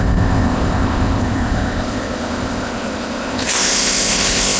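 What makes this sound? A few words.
compressed air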